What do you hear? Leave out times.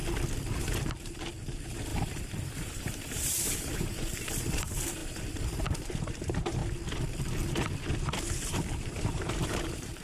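Mountain bike riding over rocky dirt singletrack: a steady wind rumble on the microphone.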